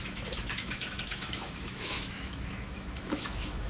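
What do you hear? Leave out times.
People eating jajangmyeon: noodles slurped and chewed, with small scattered clicks of chopsticks against bowls.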